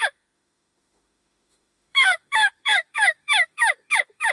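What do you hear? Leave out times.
Turkey yelps made on a hunter's turkey call, imitating a hen: a run of four sharp notes, a longer run of about nine.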